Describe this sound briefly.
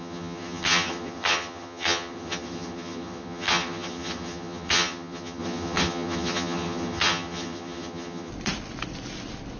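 Bubble wrap popped by hand one bubble at a time.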